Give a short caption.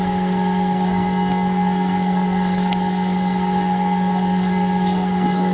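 Steady hum of an egg incubator's fan, with faint high peeps from newly hatched Chinese painted quail chicks.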